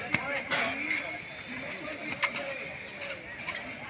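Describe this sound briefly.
Shouting voices over crowd babble at a kabaddi match, with a few sharp slaps or claps scattered through.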